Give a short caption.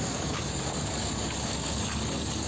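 Motor vehicle engine running steadily amid street traffic, a dense low rumble with a few faint clicks scattered through it.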